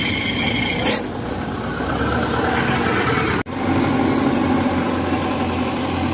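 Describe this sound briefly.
Engine of a tracked rice-bag carrier running steadily as it drives along the field edge.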